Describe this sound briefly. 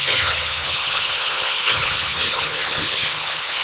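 Electric angle grinder running against the edge of a steel plate table top, a steady gritty hiss with a faint low rumble that comes and goes. The grinder is rounding over and deburring the plate's razor-sharp edges.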